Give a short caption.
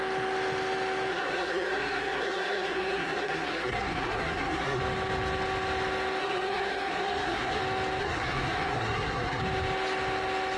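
Steady mechanical hum of a running machine, one unchanging pitch with overtones.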